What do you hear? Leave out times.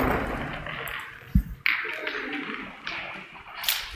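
Indistinct voices in a large hall, broken by a few sharp metallic clacks of pétanque boules knocking together as they are gathered up.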